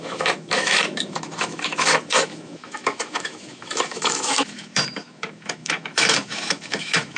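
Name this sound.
sliding carriage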